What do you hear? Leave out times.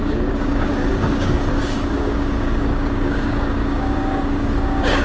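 Mercedes-Benz Citaro Facelift city bus idling at a stop, its rear engine giving a steady hum.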